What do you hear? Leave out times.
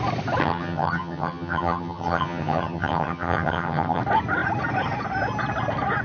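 Bird calls played from a hunting lure speaker: a steady stream of rapid, short chattering notes.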